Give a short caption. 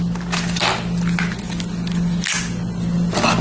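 Scattered light clicks and rustles of a BlackBerry Storm smartphone being handled and turned over in the hands.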